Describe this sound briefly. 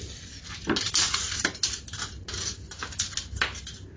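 Fingernails picking and scratching at double-sided tape to lift its paper backing.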